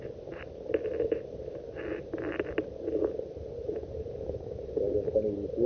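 Muffled underwater sound picked up by a submerged phone's microphone: a low, dull rumble of water and handling, with a few soft scrapes about half a second in and a louder knock near the end.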